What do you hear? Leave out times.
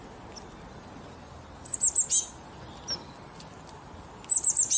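Small songbird chirping.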